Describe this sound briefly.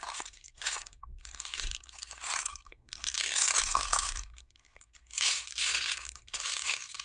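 Clear plastic jar of small hard candies handled close to the microphone: the candies rattle and shift inside as the jar is tipped and turned, with fingernails on the plastic lid. The sound comes in irregular crisp bursts with short pauses.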